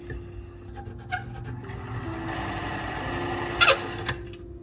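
Watch cleaning machine's motor spinning the parts basket in its heated drying chamber, a steady whir. A few sharp clicks come through it, the loudest a little before the end.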